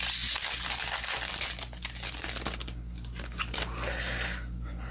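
Foil wrapper of a Magic: The Gathering Core 2021 collector booster pack torn open and crinkled, loudest over the first second and a half, followed by scattered light clicks.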